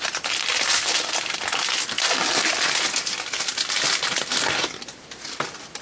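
Foil wrapper of a 2012 Bowman Jumbo baseball card pack being torn open and crinkled: a dense run of crackles, loudest about two seconds in, thinning out about four and a half seconds in.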